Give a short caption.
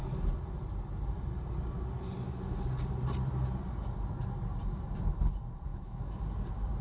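Heavy road traffic: a steady low rumble of vehicle engines and tyres.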